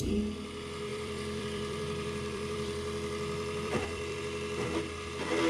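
Small electric motor of a homemade drill rig switched on, running with a steady hum. A wooden dowel is pressed onto the spinning drill bit, giving a couple of short knocks near the end.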